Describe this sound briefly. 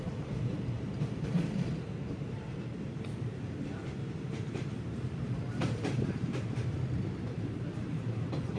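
Passenger train coach running along the track, heard from inside: a steady low rumble of wheels on rails.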